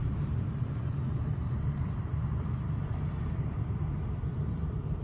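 Kartar 4000 and Matharu 4600 combine harvesters running while harvesting wheat: a steady, low engine rumble.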